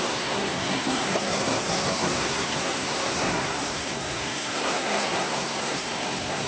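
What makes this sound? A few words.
pressure washer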